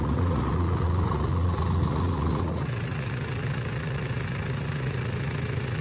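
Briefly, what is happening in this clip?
Diesel farm tractor engine running steadily while it pulls a trolley loaded with earth.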